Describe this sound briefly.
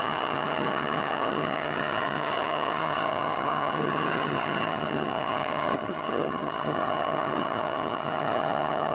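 Embraer E175 jet's turbofan engines running as the aircraft moves along the runway: a steady whine with a high held tone over a rushing noise.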